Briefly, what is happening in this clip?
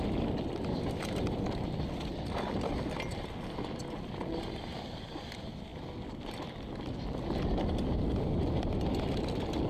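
Mountain bike rolling fast down a rocky dirt trail: tyres crunching over loose gravel, with the bike rattling over bumps and a low rumble of wind on the camera microphone.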